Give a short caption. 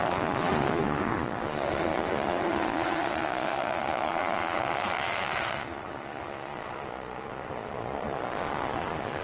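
Motorway traffic passing: the steady tyre and engine noise of lorries and cars.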